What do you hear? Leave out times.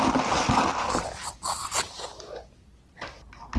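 Tissue paper in a shoebox crinkling and rustling as it is unfolded and lifted off the shoes.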